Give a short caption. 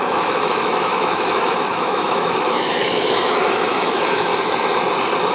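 Gas blowtorch running with a steady roar, its flame heating a small copper boiler fitting for silver soldering.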